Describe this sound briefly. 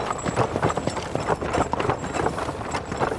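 Horse hooves clip-clopping at a steady walk, a continuous run of hoof strikes at an even level.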